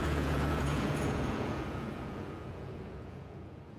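Water poured from a steel cup into the clear plastic bowl of a tractor's diesel water separator, a splashing pour that fades steadily. A low engine-like hum runs underneath and stops about a second in.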